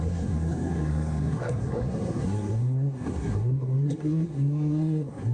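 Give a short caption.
Nissan Patrol's engine, heard from inside the cabin, revving hard again and again.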